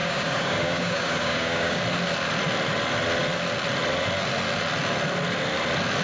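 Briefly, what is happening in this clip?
Johnson 15 hp outboard motor running steadily in a test tank on a test run after repair.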